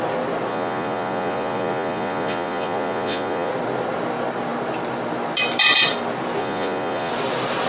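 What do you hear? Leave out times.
Metal fork clinking and scraping on a plate.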